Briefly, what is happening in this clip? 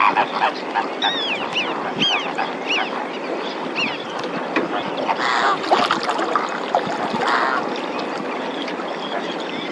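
A flock of flamingos honking, many goose-like calls overlapping.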